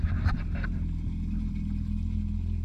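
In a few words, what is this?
jet ski engine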